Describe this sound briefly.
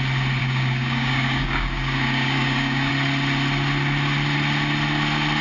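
Spec Racer Ford's four-cylinder engine running hard at racing speed, heard from the open cockpit with wind noise.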